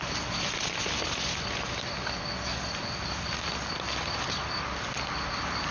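Puppies scrambling on grass and brushing against a fabric play tunnel: scattered soft rustles and small ticks, with one sharp click about five seconds in. A faint steady high tone runs underneath.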